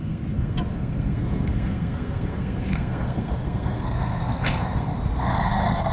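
Gasoline flowing from a pump nozzle into a Chevy Impala's fuel filler while the tank is topped off after the automatic shutoff has tripped once, over a steady low rumble. There is a single click about half a second in, and the flow turns to a louder rush near the end as the tank nears full.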